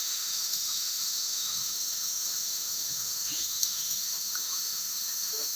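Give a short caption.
Mashed-potato cakes deep-frying in hot oil in a pan: a steady sizzling hiss with scattered small pops and clicks.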